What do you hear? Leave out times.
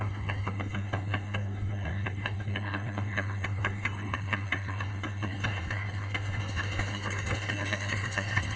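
Roller coaster train climbing its lift hill: a rapid, even clacking from the lift chain and anti-rollback ratchet over a steady low hum, with a few faint chirping calls.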